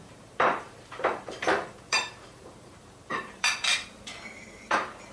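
Forks and knives clinking and scraping against plates and a wooden serving platter as people eat, about eight separate knocks, one of them followed by a brief ring.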